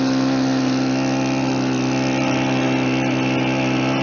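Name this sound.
model airplane engine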